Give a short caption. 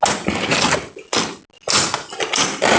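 A person chewing mouthfuls of steamed rice with sausage, eaten by hand: a quiet, continuous run of wet smacks and clicks of the lips and tongue, with short pauses between bites.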